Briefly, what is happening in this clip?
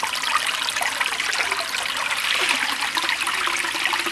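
Small shallow stream trickling steadily over rocks and moss, with water running into a bandana-covered container held in the flow.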